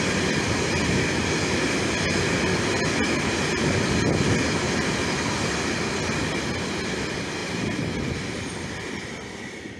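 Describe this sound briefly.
Freight train of tank wagons passing close.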